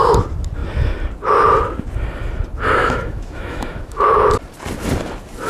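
A person breathing hard with a loud, puffing exhale about every second and a half.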